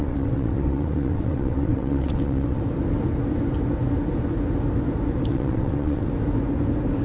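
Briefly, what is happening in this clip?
Steady road and engine noise inside the cabin of a car cruising at highway speed: an even low rumble and tyre hiss.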